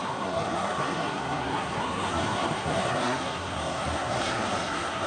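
Guangzhou Metro Line 3 train pulling into the station behind the platform screen doors: a steady rumble of running train with a high whine held through it that rises slightly near the end.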